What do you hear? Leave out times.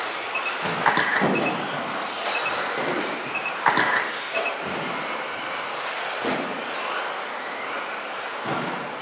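Radio-controlled 2WD buggies racing on an indoor track: high motor whines rise and fall as they speed up and slow down, over a steady rush of tyres. Several sharp knocks come from cars landing jumps or striking the track boards.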